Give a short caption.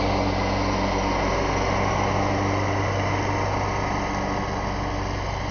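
Scag Cheetah zero-turn riding mower running steadily while cutting grass, a constant engine drone.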